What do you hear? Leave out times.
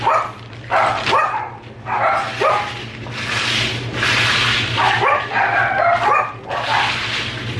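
Pet dogs barking and yipping again and again in short separate calls.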